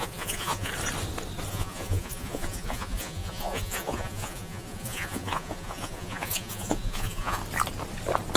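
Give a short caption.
Close-miked chewing and wet mouth sounds of someone eating soft rice mashed with bharta, with many short smacks and clicks throughout, and the squish of rice being mixed by hand.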